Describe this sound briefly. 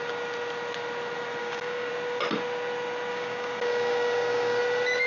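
Kitchen appliance running with a steady, pitched electrical hum.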